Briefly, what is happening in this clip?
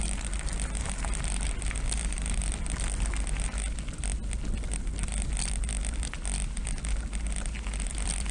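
Mountain bike riding over a rough dirt and gravel track: a steady rattle and crunch of tyres and frame, with wind rumbling on the microphone.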